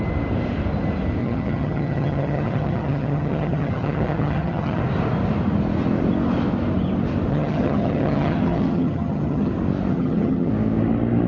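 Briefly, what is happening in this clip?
Boeing 737 airliner's jet engines running as the plane passes on landing, a steady loud rush whose low tones sweep up and down in pitch.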